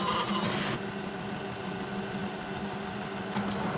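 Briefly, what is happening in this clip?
Kearney & Trecker horizontal milling machine running, its side-milling cutter cutting a spline slot in a Delrin shaft.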